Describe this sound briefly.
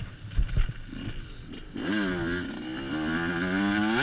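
Yamaha YZ125 two-stroke single-cylinder dirt bike engine revving up and down repeatedly as it races over rough off-road terrain, heard close up from on the bike.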